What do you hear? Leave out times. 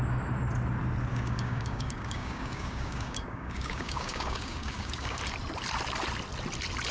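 Ultralight spinning reel being cranked and a hooked crappie splashing at the surface as it is fought to the boat, with scattered clicks and knocks of handling.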